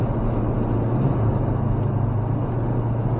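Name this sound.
truck engine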